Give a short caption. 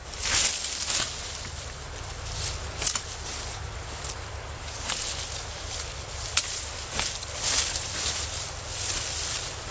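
Loppers cutting through rhododendron twigs and branches: irregular sharp snips and cracks, dozens of them, over continual rustling of leaves and twigs as branches are cut and pulled away.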